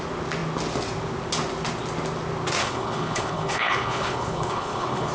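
Light, scattered ticks and taps, about six of them with the loudest near the end, as salt is sprinkled by hand over thin eggplant slices on parchment paper. A faint low hum runs underneath.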